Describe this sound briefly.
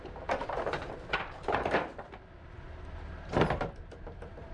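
Anchor chain clanking as the anchor is hauled up onto a catamaran's bow roller.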